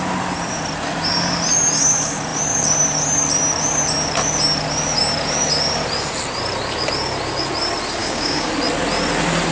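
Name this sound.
bird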